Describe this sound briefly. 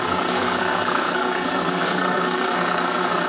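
Benchtop drill press running and drilling into a part: a steady motor hum with a high squeal from the bit through most of the run.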